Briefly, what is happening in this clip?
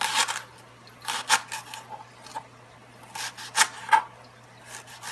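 Kitchen knife slicing a leek into rounds on a plastic cutting board: a dozen or so sharp, irregular taps of the blade striking the board.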